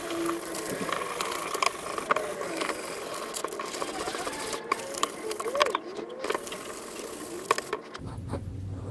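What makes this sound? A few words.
scrubbing brush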